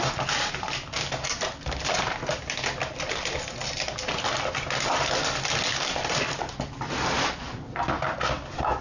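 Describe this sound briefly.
A foil-wrapped box and its paper packing being torn open and unwrapped by hand.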